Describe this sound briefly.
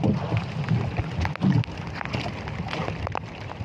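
Rain ticking in scattered sharp drops close by, over water sloshing against a small outrigger boat. Irregular swells of low rumble, from wind or waves against the hull, come and go.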